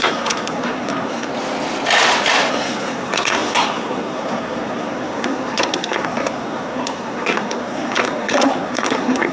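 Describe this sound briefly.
Handling noise: scattered light clicks and knocks of hard plastic, irregular and uneven.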